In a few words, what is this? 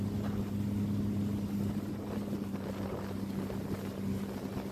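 jet ski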